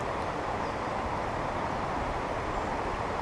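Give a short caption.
Shallow creek water flowing over and around rocks: a steady, even wash of water sound.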